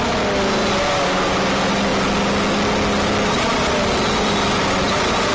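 Quadcopter drone's electric motors and propellers whirring steadily, with several tones that waver slightly in pitch as the motors adjust speed.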